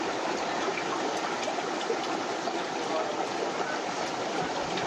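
Steady rushing of water through aquarium filtration and pumps, with a few faint ticks.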